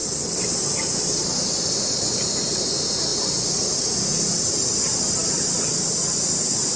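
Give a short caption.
Insect chorus: a steady high-pitched drone that runs on without a break, with a few faint clicks.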